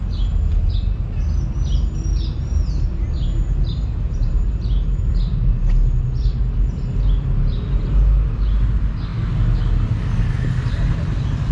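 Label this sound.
bird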